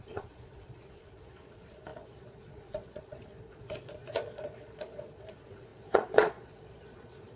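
Light metal clicks and clinks from handling a bronze bush and an aluminium casting at a lathe chuck, growing busier partway through, with two louder knocks in quick succession near the end.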